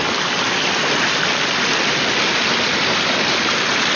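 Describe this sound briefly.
Rushing water of a forest creek and its waterfalls pouring over rock ledges: a loud, steady rush.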